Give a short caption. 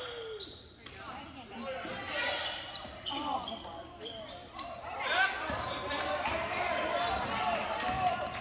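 Basketball game in a school gym: a ball bouncing on the hardwood court among many voices of players, coaches and spectators calling and talking, all echoing in the large hall.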